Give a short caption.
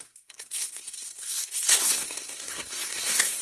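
Cardboard box and packaging of a diamond painting kit being handled, rustling and crinkling.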